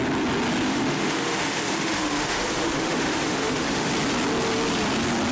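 A pack of winged 360 sprint cars racing past at full throttle, their V8 engines merging into one loud, unbroken roar, with one engine note rising about five seconds in.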